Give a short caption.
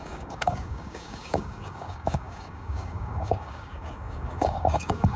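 Phone handling noise as the phone is propped into place: about ten scattered light taps and clicks with faint rubbing between them.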